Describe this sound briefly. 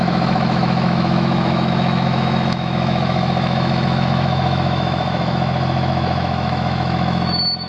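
Cummins six-cylinder diesel of a 1999 Ottawa Commando yard truck idling steadily.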